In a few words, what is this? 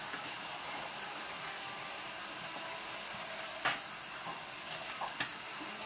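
running water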